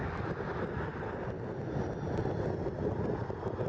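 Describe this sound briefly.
Steady low rumble of a diesel locomotive idling, heard under wind noise on the microphone.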